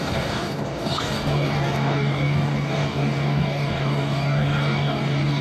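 Heavy machine-shop machinery running with a steady low hum that steps up louder about a second in, over general workshop noise with a few light clicks.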